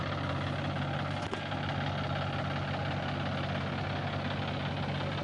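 Diesel engine idling steadily, with one short click about a second in.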